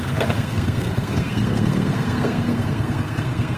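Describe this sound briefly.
Motorcycle engines running at low speed, a steady low rumble.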